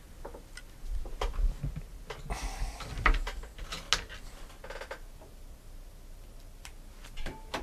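Scattered light clicks and taps at uneven intervals, with a brief rustle about two seconds in and a few low thuds.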